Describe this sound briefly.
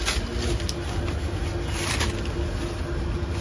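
Steady low rumble of busy street traffic, with a constant hum and a few sharp clicks.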